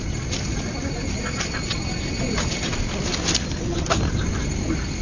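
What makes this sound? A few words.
insect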